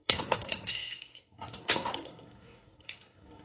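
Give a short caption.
A Zero-G metal Beyblade and a Beyblade Burst top spinning and clashing in a plastic stadium.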